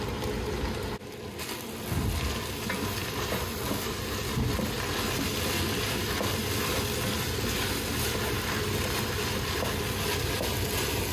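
Beef mince with onion and freshly added chopped tomatoes sizzling in a pot while a wooden spoon stirs it, with a few light clicks of the spoon against the pot.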